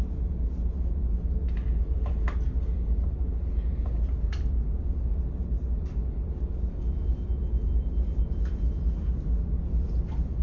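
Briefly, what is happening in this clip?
Steady low rumble of a car ferry's engines, heard aboard as the ship makes its approach to the quay, with a few faint knocks scattered through.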